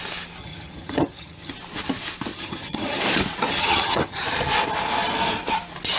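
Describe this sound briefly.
Corrugated cardboard mailer box being handled and opened by hand: the cardboard rubs and scrapes, with sharp snaps as the tucked lid is pulled free and folded back.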